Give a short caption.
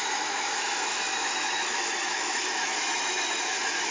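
Revlon hot-air dryer brush with its brush head removed, running steadily as a blower.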